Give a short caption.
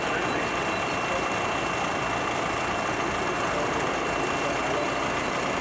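Vehicle engines idling steadily, a continuous even rumble with a faint steady high tone over it.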